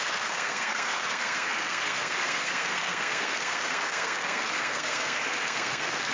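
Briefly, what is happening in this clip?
Audience applauding, steady.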